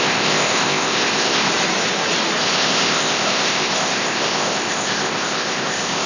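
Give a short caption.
Aircraft turbine engine running steadily: a continuous rushing noise with a steady high whine over it.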